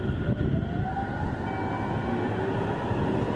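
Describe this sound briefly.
JR Central 313 series electric train pulling out of the station: its VVVF inverter and traction motors give a whine of several tones climbing together in pitch as it accelerates past.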